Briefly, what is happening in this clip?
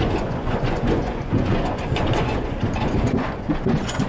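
Cable-hauled steel boat carriage of an inclined-plane boat lift rolling on rails, a steady rumble with irregular clanks and knocks from its wheels and frame.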